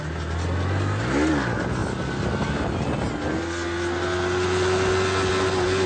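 Small motorcycle engine running while riding at speed, with wind noise. It revs up and back down quickly about a second in, then holds a steady, higher note from about halfway.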